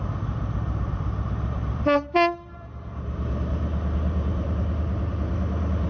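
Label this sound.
diesel train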